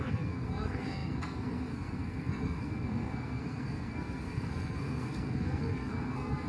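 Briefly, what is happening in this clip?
Steady low roar of a glassblowing furnace's gas burners, heard from the open glory hole.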